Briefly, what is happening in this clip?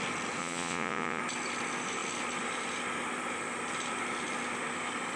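Wood lathe running steadily with a constant motor hum while a hand-held chisel cuts the spinning wooden cot leg, the shaving noise swelling at times.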